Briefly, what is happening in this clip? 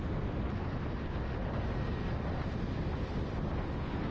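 Steady rush of road and wind noise from being towed at speed alongside a small pickup truck.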